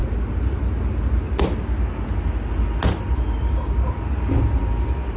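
Three sharp clicks over a low steady rumble; the first two are about a second and a half apart.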